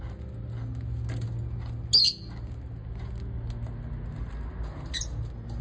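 Peach-faced lovebirds cracking seed in a feed bowl: a scatter of small sharp clicks throughout. One loud, shrill chirp comes about two seconds in and a shorter one near the end.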